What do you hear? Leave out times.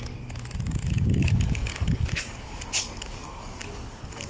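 Outdoor street ambience: a steady low rumble of distant traffic with faint scattered clicks.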